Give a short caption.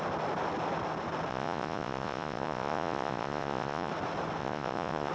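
Phoenix bass boat's outboard engine held at high speed, about 77 mph, running as a steady drone under a constant rush of wind and water.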